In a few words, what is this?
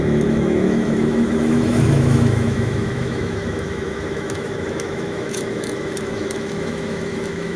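vehicle engine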